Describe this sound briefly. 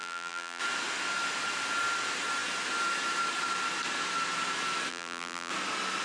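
A 1325 wood CNC router running: a steady whine over a hiss from its spindle.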